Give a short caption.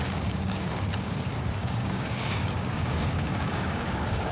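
Steady low rumble of wind on the microphone and bicycle tyres rolling over pavement while riding.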